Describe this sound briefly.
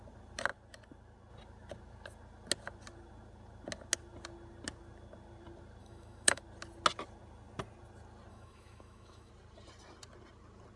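Seat Ibiza Mk5's engine idling steadily, heard from inside the cabin, with scattered sharp clicks and taps of a flat-head screwdriver in the airbag release slot at the back of the steering wheel as the airbag's retaining clip is pried loose.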